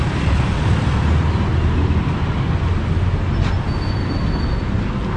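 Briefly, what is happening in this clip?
Steady road traffic noise: vehicle engines and tyres rumbling.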